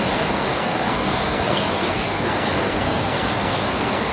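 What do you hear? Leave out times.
Steady summer rain shower falling on grass.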